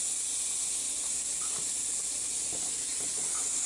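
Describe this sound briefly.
Raw ground beef sizzling on the hot plates of a George Foreman grill.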